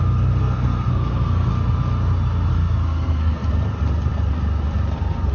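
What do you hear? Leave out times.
Vehicle driving along, heard from inside the cabin: a steady low engine and road drone with a faint steady whine above it.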